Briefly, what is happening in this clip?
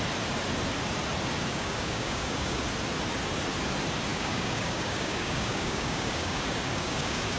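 Whitewater river rapids rushing over boulders: a loud, steady rush of water.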